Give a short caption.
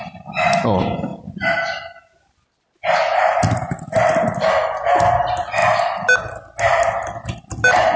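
Sharp clicks of a laptop key tapped repeatedly to get into the BIOS setup during boot, under faint voice-like background sound.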